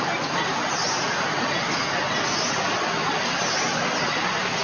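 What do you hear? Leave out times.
Outdoor forest ambience.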